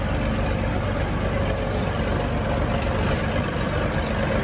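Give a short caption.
A river launch's engine runs with a steady low drone under a wash of water noise.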